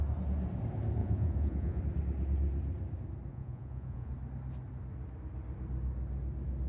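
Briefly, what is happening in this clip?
A car passing by.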